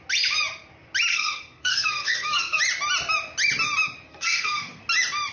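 Rubber squeeze toys, a chick and a dinosaur-like figure, squeaking as they are squeezed: a string of short rising-and-falling squeaks, about two a second.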